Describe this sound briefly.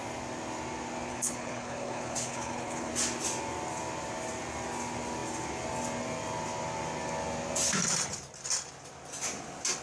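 Elevator car traveling in its hoistway, heard from the car top.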